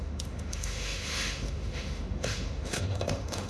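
Removed chrome car badges clicking against one another in the hand: a few sharp clicks, the loudest a little after two and a half seconds in, with a soft rustling hiss shortly before them.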